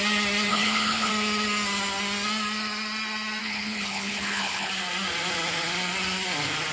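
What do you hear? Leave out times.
Makita oscillating multi-tool blade cutting through a laminate-topped chipboard kitchen worktop.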